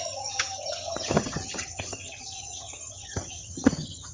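Insects droning steadily at a high pitch, with birds calling now and then and a few light clicks and crackles.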